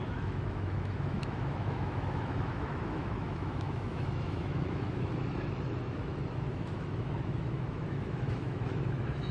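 Steady street background noise: a continuous low engine-like hum under an even wash of outdoor noise.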